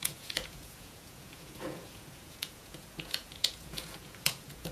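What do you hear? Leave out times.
A sheet of paper folded and creased by hand: scattered short crisp crackles and rustles as flaps are lifted, folded down and pressed flat.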